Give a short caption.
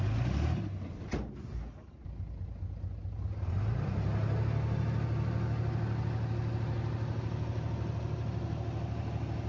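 Heavy diesel engine of earthmoving equipment running steadily at a low, even speed.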